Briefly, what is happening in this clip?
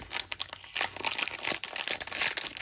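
Crinkling and tearing of a plastic trading-card hanger pack wrapper as it is handled and opened, a dense run of irregular crackles.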